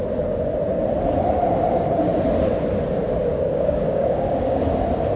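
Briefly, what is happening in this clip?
A continuous drone with a slowly wavering pitch over a low rumble.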